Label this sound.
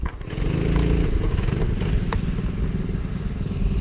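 go-kart engine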